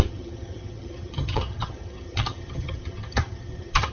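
Computer keyboard being typed: a handful of separate, irregularly spaced key clicks over a few seconds.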